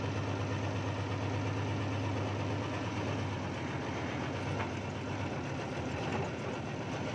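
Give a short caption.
Old backhoe's engine running steadily, heard from the operator's cab, its low hum swelling and easing in stretches as the boom and bucket are worked.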